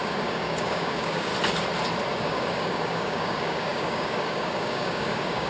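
Steady rushing hiss, like a heater or ventilation fan running, with a short crinkling rustle about one and a half seconds in.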